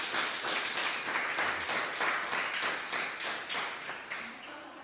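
A small audience applauding, many hands clapping together; the applause tapers off near the end.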